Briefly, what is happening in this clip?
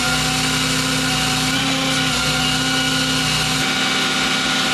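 Service truck's engine running to power its crane during a lift. A steady drone with a whine, its pitch shifting a couple of times as the crane is worked.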